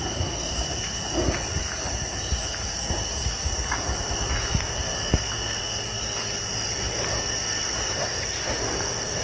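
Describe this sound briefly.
Night insect chorus: crickets chirring steadily in a high, even drone, with a few brief soft noises scattered through it.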